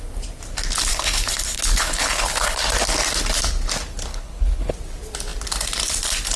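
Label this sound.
foil wrapper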